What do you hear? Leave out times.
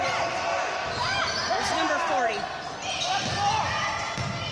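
Basketball game in a gym: the ball bouncing on the hardwood floor and sneakers squeaking as players run, over continuous crowd chatter and shouts.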